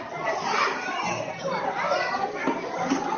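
Many young children chattering and calling out over one another.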